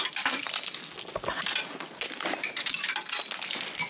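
Icicles being knocked and breaking, a rapid, irregular run of glassy clinks and cracks.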